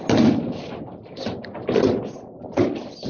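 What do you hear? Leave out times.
Bodies hitting a padded dojo mat as attackers are thrown in aikido randori and take breakfalls.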